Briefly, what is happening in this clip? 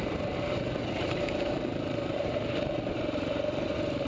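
Honda XR400's single-cylinder four-stroke engine running steadily as the dirt bike rides along, its pitch rising and falling with the throttle.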